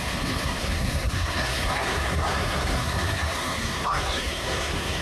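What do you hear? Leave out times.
Outdoor swimming-pool ambience: water splashing and sloshing as a child swims, over a steady low noise.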